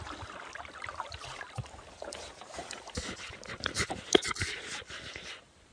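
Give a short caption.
Kayak paddling: paddle blades dipping and splashing and water washing along the hull of a Cool Kayaks Conger single-seat kayak, with irregular small knocks and clicks.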